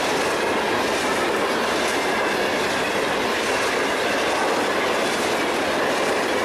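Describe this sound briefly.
Covered hopper cars of a Norfolk Southern grain train rolling past close by, their steel wheels clicking in a steady repeating rhythm over the rail joints.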